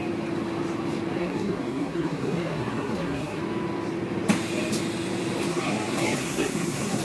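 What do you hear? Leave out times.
Bus engine and cabin noise from inside a moving bus.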